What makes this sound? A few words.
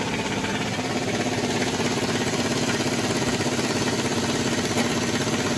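machine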